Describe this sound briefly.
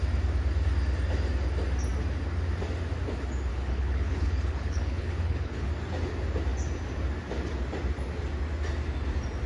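Long Island Rail Road train running.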